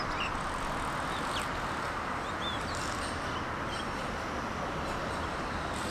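Z3-class high-floor tram rolling along street-running track, mixed with steady road-traffic noise. A few short high chirps sound over it.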